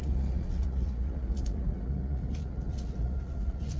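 Steady low rumble of a car driving slowly along a paved street, heard from inside the cabin, with a few faint clicks.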